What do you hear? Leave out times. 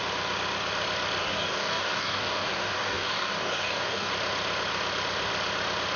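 ASV RT-120 compact track loader's diesel engine running steadily.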